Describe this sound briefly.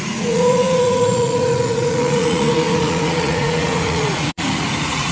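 Pulling tractor's engine running hard at full throttle as it drags the weight sled.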